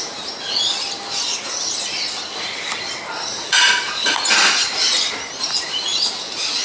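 Small birds chirping in the background, with camera-handling noise and two sharp plastic clicks about three and a half seconds in, as the Panasonic Lumix GH3 body and its battery door are worked in the hands.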